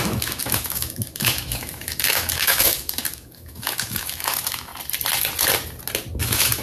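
Foil wrapper of a Pokémon trading-card booster pack crinkling and crackling in irregular bursts as it is handled and opened.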